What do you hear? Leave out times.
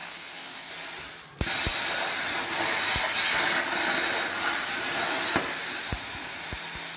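Hypertherm Powermax 65 plasma torch cutting steel plate on a CNC table.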